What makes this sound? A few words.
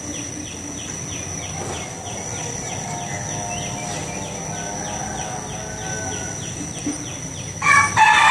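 rooster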